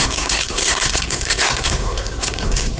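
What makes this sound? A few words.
card pack wrapper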